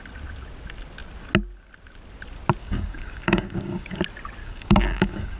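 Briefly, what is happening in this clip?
Underwater sound on a shallow coral reef.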